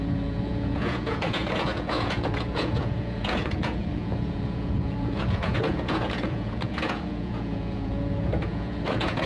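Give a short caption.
Komatsu PC45 mini excavator's diesel engine running steadily under hydraulic load, its note rising and falling as the boom and bucket work. Repeated clanks and knocks of the bucket digging into the soil run through it.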